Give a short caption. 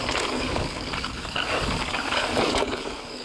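Mountain bike rolling fast downhill on a dry dirt trail: tyres crunching over loose dirt and the bike rattling over bumps, with wind rumbling on the camera microphone.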